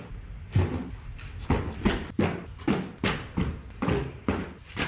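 Cardboard boxes being set down and stacked on the floor: a quick run of thumps and knocks, about two or three a second.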